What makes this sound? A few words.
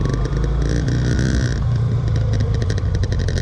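motorcycle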